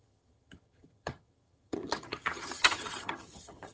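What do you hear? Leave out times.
A couple of light clicks.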